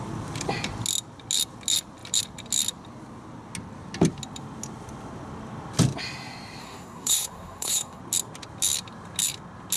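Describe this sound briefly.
Ratchet wrench clicking in short runs of quick strokes, loosening the bolts of a disc brake caliper.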